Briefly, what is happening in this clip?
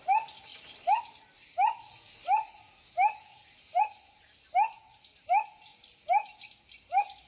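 Gibbon giving its hooting call.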